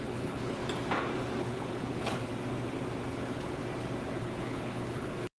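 Steady mechanical hum of a meat-cutting room, with three sharp knocks about a second apart as a butcher's knife strikes the cutting board while trimming fat from a beef top round. The sound cuts out abruptly near the end.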